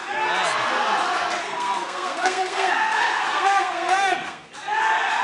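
Ringside crowd shouting and cheering, several voices calling out over one another during a kickboxing exchange.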